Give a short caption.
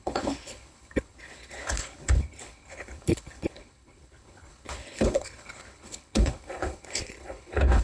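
Irregular scrapes and knocks of a small plastic pick digging into a crumbly plaster dig-kit block, with some rustling as the block and paper towel are handled.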